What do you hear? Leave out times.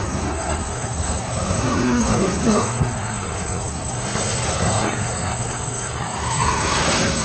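Small RC plane's brushless electric motor (Scorpion SII-2208-1100KV) and APC 9×4.7 propeller buzzing overhead, its pitch rising and falling as the throttle and passes change.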